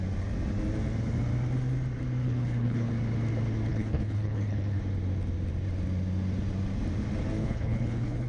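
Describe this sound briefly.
Vehicle engine running under load on a climb, its pitch rising and falling with the throttle.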